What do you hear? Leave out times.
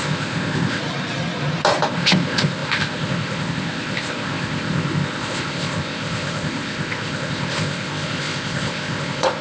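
Wooden spatula tossing and stirring fried yellow noodles in a stainless steel wok, with a few sharp knocks of the spatula against the wok over a steady low hum.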